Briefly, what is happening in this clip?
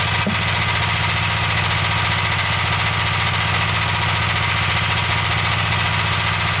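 An engine running steadily at one constant speed, with no revving.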